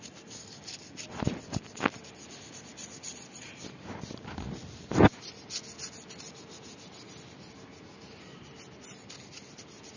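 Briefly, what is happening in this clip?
A toothbrush dipped in diluted vinegar scrubbing a red-eared slider's shell, in quick scratchy strokes. A few sharp knocks cut through.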